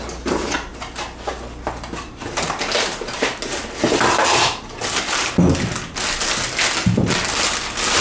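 Plastic bag crinkling and box packaging rustling as a boxed chainsaw cylinder and piston kit is unpacked by hand, in irregular bursts loudest about halfway through. A short sharp knock follows soon after.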